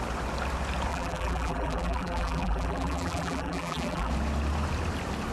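Creek water flowing steadily: an even rushing sound with a low rumble underneath.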